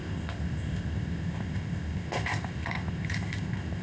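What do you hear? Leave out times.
Screwdriver clicking and ticking on screws and a steel plate as the screws are loosened inside an all-in-one PC: irregular small clicks.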